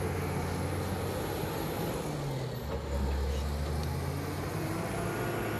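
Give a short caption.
Caterpillar D7 crawler dozer's diesel engine working under load as the blade pushes soil.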